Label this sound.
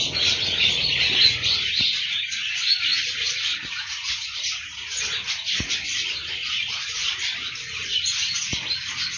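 budgerigar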